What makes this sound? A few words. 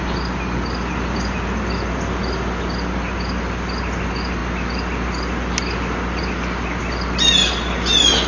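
cricket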